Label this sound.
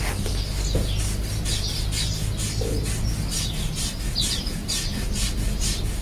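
hand rubbing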